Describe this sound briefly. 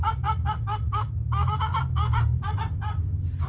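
A hen cackling.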